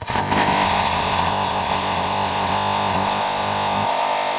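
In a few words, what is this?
model airplane engine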